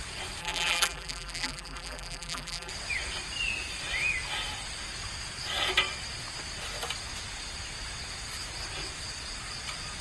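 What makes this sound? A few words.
insects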